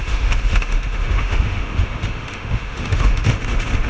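Big Dipper wooden roller coaster train running along the track: a steady low rumble of the wheels with frequent clicks and rattles. Wind noise on the microphone runs through it.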